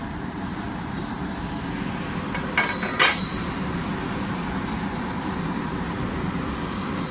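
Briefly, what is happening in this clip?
Shrink-wrap heat tunnel running with a steady hum.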